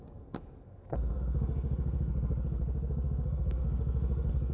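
A couple of sharp clicks, then about a second in a motorcycle engine cuts in loud, running steadily with a fast, even pulse and a deep rumble.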